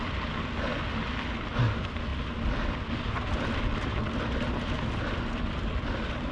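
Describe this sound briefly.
Steady wind and road noise of a bicycle ride.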